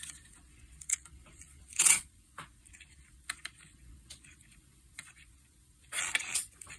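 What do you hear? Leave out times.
Small clicks and taps from hands handling a bare circuit board, an LCD panel and its wires on a workbench.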